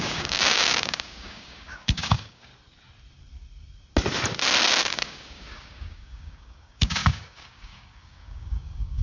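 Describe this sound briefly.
A 500-gram, eight-shot fireworks cake with 2-inch tubes firing its ring-effect shells.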